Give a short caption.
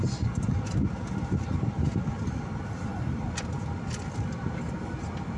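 Car cabin noise while driving slowly.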